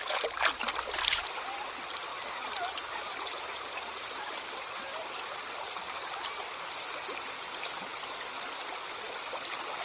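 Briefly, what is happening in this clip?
Shallow stream running steadily over rocks, with splashes of water as a puppy is washed by hand.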